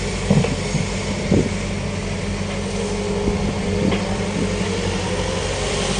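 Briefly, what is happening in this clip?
Diesel engines of a Liebherr wheeled excavator and a Mecalac backhoe loader running steadily while digging, with a reversing alarm beeping in two spells.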